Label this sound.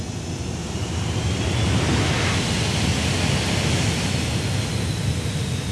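jet engine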